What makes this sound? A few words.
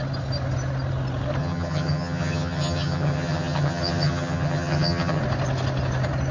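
bulldozer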